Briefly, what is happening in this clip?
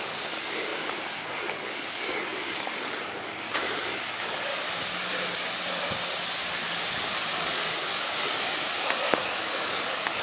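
Steady rushing hiss of a tall waterfall's falling water, slowly growing louder as it is approached.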